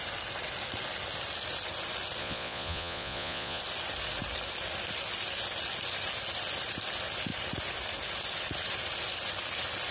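Chicken and potatoes sizzling in a kadai over a wood fire: a steady frying hiss with a few faint pops.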